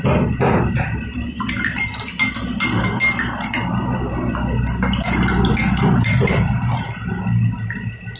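Metal spoon stirring a drink in a fluted glass tumbler, clinking against the glass in quick, irregular taps, most of them between about one and a half and six and a half seconds in.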